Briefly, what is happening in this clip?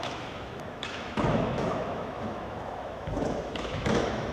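Skateboarding on a concrete floor: wheels rolling with several thuds and clacks of the board hitting the ground, ending in a sharp, loud slam.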